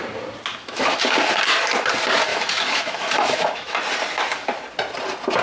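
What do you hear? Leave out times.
Whole wheat flour being scooped by hand from a paper flour bag with a measuring cup: the paper bag rustling and utensils scraping and clinking against plastic cups and a bowl, in an irregular run of small knocks and scrapes.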